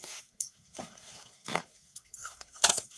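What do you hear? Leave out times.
Raw silver carp pieces being mixed by hand with turmeric and salt in a steel bowl.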